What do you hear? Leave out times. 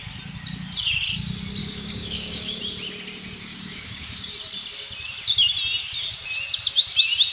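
Several songbirds singing together in the morning.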